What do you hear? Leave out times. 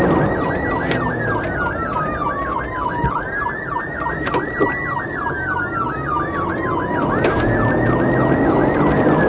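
Police car sirens wailing in long, slow rising and falling sweeps, with a faster warble running alongside.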